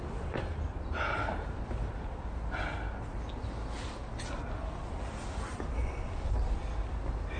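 A person breathing out heavily twice and footsteps on stone stairs, with a steady low rumble on the microphone.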